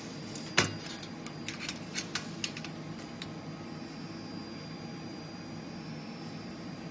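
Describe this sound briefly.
Steady workshop hum.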